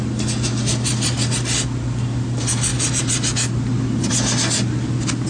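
Felt-tip marker scratching across paper in three bursts of quick back-and-forth strokes, drawing wavy lines. A steady low hum runs underneath.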